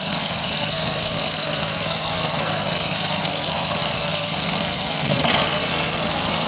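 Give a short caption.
Engine of a walk-behind road-marking paint spray machine running steadily.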